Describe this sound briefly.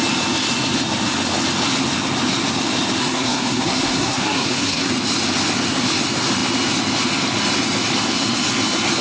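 Bell 206 JetRanger III helicopter running on the ground during start-up, its turbine engine whining steadily with the main rotor turning.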